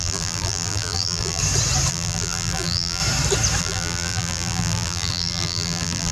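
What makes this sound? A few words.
bird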